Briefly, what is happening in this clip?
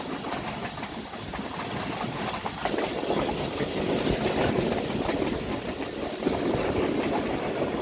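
Awam Express passenger train running at speed, heard from inside a carriage: a steady rumble of wheels on the rails with a dense, rapid clatter and no let-up.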